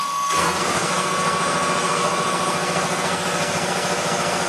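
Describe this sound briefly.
Acctek AKG4040 mini CNC router's spindle cutting a wooden block, a steady whine broken by repeated sharp cracks as the bit bites.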